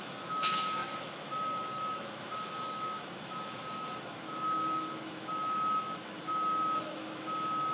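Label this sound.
reversing alarm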